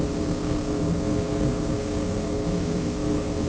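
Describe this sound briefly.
Steady electrical mains hum with a stack of overtones over a bed of hiss, the audio noise of a blank, unrecorded stretch of VHS tape being played back. It holds unchanged throughout.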